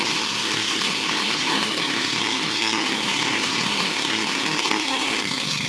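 Chevrolet S-10 mud truck's engine held at high revs while its big mud tyre spins in deep mud, flinging mud. About five and a half seconds in the revs fall away as the throttle is let off.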